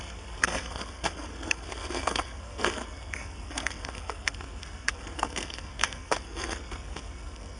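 Footsteps crunching over ice-glazed ground strewn with fallen branches, with irregular sharp crunches and cracks, roughly one or two a second, as ice crust and twigs break underfoot. A steady low rumble runs underneath.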